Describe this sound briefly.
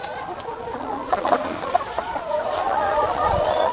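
A large flock of brown laying hens clucking continuously, many calls overlapping, with a few sharp clicks here and there.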